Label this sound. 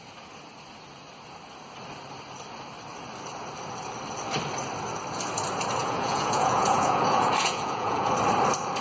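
scooter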